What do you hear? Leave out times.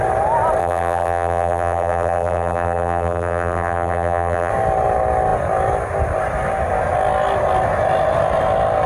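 Several small motorcycle engines running at steady high revs as riders hold wheelies, with voices calling out over them.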